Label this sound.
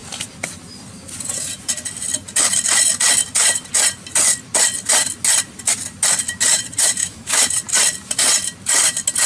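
blade scraping soil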